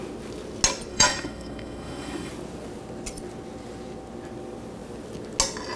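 Metal fork and spoon clinking against a sheet pan and a ceramic plate as fried eggplant slices are lifted and set down. There are two sharp clinks about a second in, a faint tap a little after three seconds, and another clink near the end.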